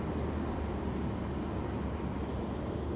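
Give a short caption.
Steady rumble of a moving train heard from inside the passenger carriage.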